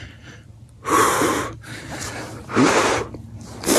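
A man breathing hard with emotion, in three separate breaths: a long breath about a second in, a short gasp with a little voice in it near three seconds, and a sharp intake of breath just before the end.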